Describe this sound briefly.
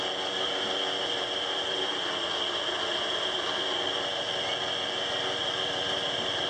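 Engine-driven sugarcane juice press running steadily as cane is fed through its rollers: a loud, even motor drone with a high whine on top.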